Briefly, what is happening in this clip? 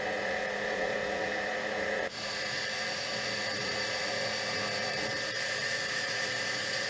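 Metal lathe running, its cutting tool turning a metal shaft and peeling off a long stringy chip: a steady machine whine with a high ringing tone from the cut.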